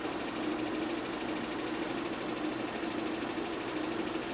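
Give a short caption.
Bell & Howell 122 LR 8mm film projector running at its highest speed: a steady mechanical whir with a constant low drone.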